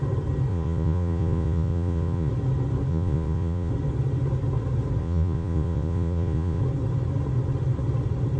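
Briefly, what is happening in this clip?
Gas furnace firing with its row of burners lit: a steady roar from the flames and the draft inducer motor.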